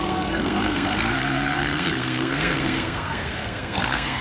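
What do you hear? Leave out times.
Dirt bike engine revving hard, its pitch rising and falling repeatedly as the throttle is opened and closed on the track.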